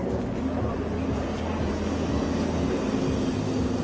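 Electric trolley bus close by, a steady hum over a low drone, with street noise and passing voices.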